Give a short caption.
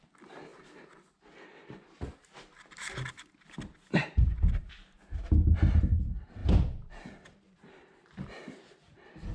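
Irregular knocks and heavy low thumps of a cedar mantel log being handled and set in place on a dry-stacked stone fireplace wall.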